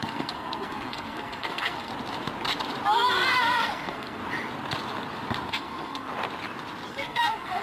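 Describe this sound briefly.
A football being kicked and dribbled on a hard tarmac court, with scattered sharp knocks of ball touches and shoe scuffs.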